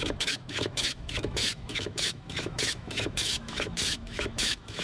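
A block of ice pushed by hand back and forth across the blade of a wooden ice-shaving box, shaving it into snow: a rhythmic scraping rasp of about three to four strokes a second.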